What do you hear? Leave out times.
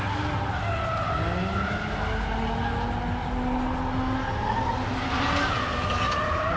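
Car tires squealing in long wavering glides, with an engine revving underneath, over a steady low rumble.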